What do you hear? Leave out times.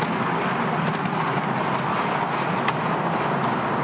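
Small ride-on train running along its track, heard from aboard as a steady, unbroken noise.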